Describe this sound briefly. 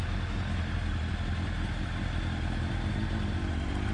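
600cc inline-four sport bike engines idling.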